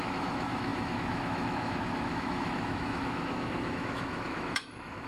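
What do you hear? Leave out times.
Heavy machine's diesel engine idling steadily.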